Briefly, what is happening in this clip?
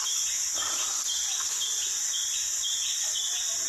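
Steady high drone of forest insects.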